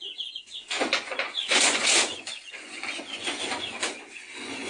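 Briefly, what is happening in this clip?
Wooden formwork boards being pried loose and handled, giving several rough scraping and knocking bursts. Chickens cluck in the background between them.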